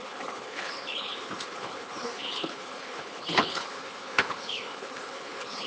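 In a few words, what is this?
honeybee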